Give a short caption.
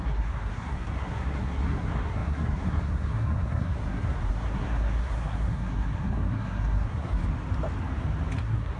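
Outdoor background noise: a low, fluctuating rumble of wind buffeting the microphone, with road traffic beyond, swelling louder in a few stretches.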